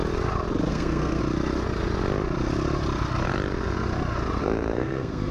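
Dirt bike engine heard from on board while riding single track, its revs rising and falling with the throttle, over a steady rush of wind and trail noise.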